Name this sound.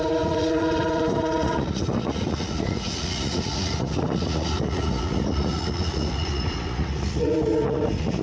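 train horn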